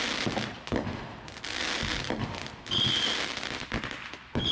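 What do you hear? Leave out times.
A home-made consumer fireworks finale rack of cakes, Saturn missile batteries and single-shot tubes, firing a dense run of shots and bangs.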